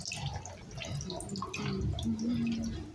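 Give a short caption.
Water splashing and dripping in a plastic basin as raw beef tripe is washed by hand, lifted out and let drip back into the water, with irregular small splashes and drips throughout.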